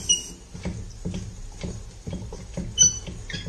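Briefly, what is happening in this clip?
Antique burin fixe watchmaker's lathe turned by hand.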